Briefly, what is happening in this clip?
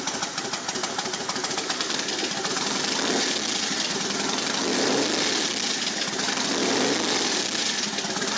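A few clicks.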